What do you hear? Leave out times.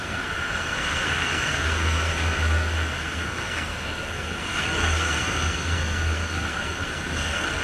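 Sea waves washing over a rocky shore.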